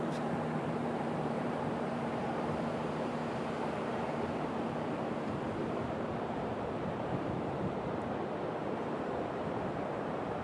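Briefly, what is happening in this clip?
Ocean surf breaking and washing up the beach, a steady rushing.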